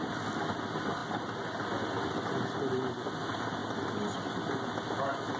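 Bingo machine's ball blower running steadily, an even whirr with a busy rattle in it.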